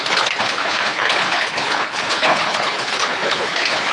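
Heavy hail pelting the ground: a loud, dense patter of hailstone impacts, with one louder hit about two and a half seconds in.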